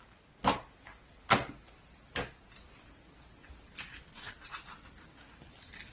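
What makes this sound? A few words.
slime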